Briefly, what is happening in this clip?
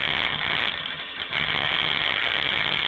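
Yamaha Apex snowmobile's four-stroke four-cylinder engine running at trail speed, mixed with rushing air in a loud, steady roar.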